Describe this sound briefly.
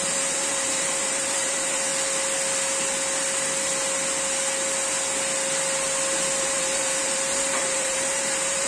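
Electric air pump switched on and inflating an inflatable boat.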